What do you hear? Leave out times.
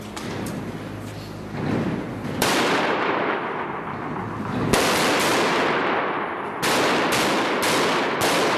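M16-series rifle firing.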